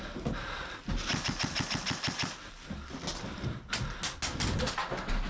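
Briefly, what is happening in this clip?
Airsoft electric guns firing several rapid bursts of full-auto fire, each a fast even string of sharp cracks. Heavy footsteps and gear movement on wooden boards come first.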